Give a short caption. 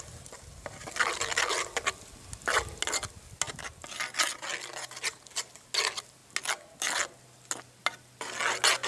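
Metal spoon stirring and scraping through a skillet of tomato gravy, in irregular strokes against the pan.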